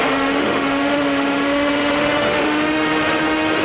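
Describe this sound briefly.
Ack Attack streamliner's twin turbocharged Suzuki Hayabusa engines pulling hard under full acceleration, their pitch climbing steadily with speed over rushing wind noise.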